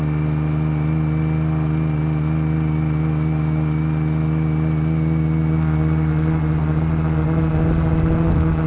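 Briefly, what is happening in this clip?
Electric motors and propellers of a multirotor drone, heard through its onboard camera: a steady hum that wavers slightly in pitch.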